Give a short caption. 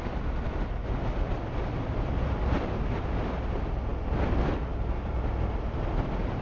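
Suzuki Boulevard M50's 805 cc V-twin engine running steadily while riding, with wind noise on the microphone.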